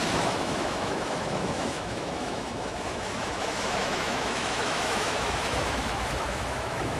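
Steady rushing of water churned by a lake passenger motor ship as it comes in alongside the landing stage, with a low rumble underneath.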